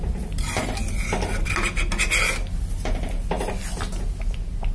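Spoon stirring a thick curry in a metal pan, scraping and rubbing against the pan in repeated strokes.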